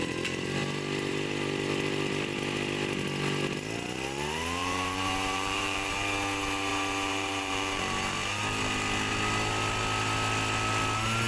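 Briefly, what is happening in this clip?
Small 50cc two-stroke engine of a backpack mist blower running.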